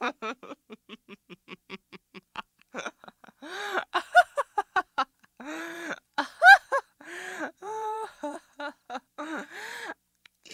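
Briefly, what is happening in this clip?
A woman giggling and laughing in repeated bouts of quick, rapid-fire pulses, with short pauses between bouts.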